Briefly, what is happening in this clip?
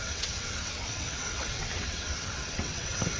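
Small electric Traxxas 1/16-scale RC car driving on concrete, heard from a camera mounted on the car. A steady high motor whine sits over tyre and wind rumble, with a few small knocks.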